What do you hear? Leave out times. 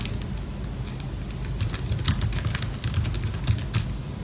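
Typing on a laptop keyboard.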